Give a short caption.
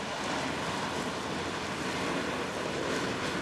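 Mercedes-Benz GLE SUV descending a steep dirt track.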